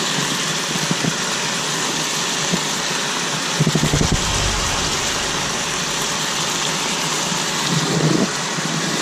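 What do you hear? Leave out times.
King mackerel fillets sizzling steadily in hot olive oil and melting butter in a cast-iron skillet.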